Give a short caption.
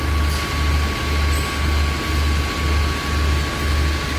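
Diesel train idling at the platform.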